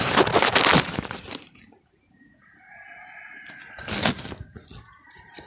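Leafy weeds and stems rustling and crunching as they are pushed through and handled at close range: a burst lasting about a second and a half near the start and a shorter one about three and a half seconds in.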